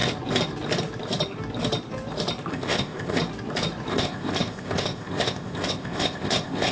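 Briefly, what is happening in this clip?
1919 Frister & Rossmann hand-crank sewing machine being cranked and stitching through fabric.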